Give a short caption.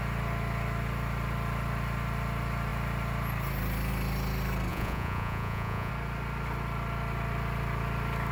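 Eastonmade 12/22 hydraulic log splitter running steadily on its engine.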